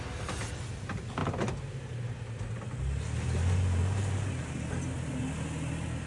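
Toyota Tacoma pickup's engine running under load as it crawls over rocks, swelling to its loudest about halfway through. A few sharp clicks and scrapes come early on, typical of tyres on rock and gravel.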